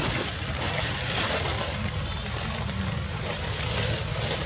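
Steady outdoor background noise: a low rumble under a faint hiss, with no distinct event.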